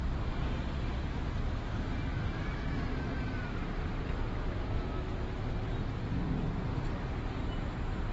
in the Park, Thunder, Traffic sound, ducks